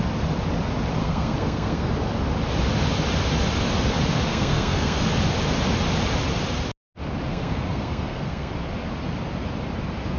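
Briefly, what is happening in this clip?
River in flood rushing, a loud steady rush of water.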